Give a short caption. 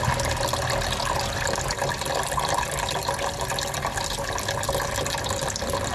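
Small tabletop cascade fountain running: thin streams of water pour from one pot-shaped basin into the water pooled in the next, giving a steady trickling and splashing.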